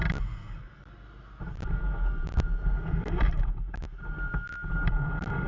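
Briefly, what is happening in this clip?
Radio-controlled crawler driving in stop-start bursts, its electric motor whining on and off and wavering in pitch, with heavy rumble and sharp clicks and knocks as it moves.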